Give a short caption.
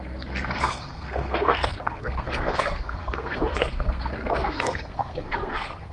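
Carbon kayak paddle dipping into lake water stroke after stroke: a steady rhythm of splashes and drips, with a low rumble underneath.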